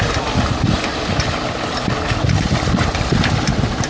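Wind buffeting an open microphone over a steady wash of water noise, with irregular low thumps.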